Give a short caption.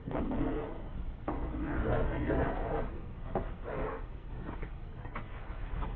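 Zipper of a black fabric drone carrying bag being pulled open in a few strokes, with rustling and small knocks as the bag is handled.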